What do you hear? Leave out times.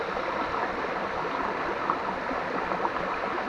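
Small mountain stream flowing steadily.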